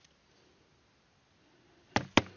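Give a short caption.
Machete chopping and splitting bamboo sticks against a wooden stump.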